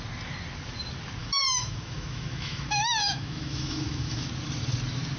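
Two short, high-pitched kitten meows about a second and a half apart, the second one longer and wavering in pitch.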